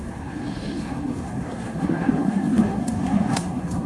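Goats bleating as they crowd around begging for food, louder from about halfway through, with a few short clicks near the end.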